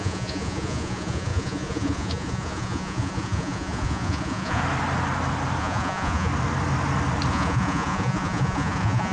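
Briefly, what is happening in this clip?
Audi R8's V10 engine idling steadily, a low even hum.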